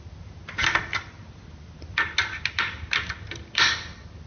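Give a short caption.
Ratchet wrench with a hex bit socket clicking and clinking on a bicycle's axle mount bolts as they are loosened. Scattered sharp metal clicks come in small groups.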